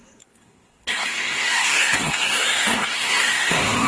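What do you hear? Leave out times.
Hammer blows on wood: a fast run of strikes.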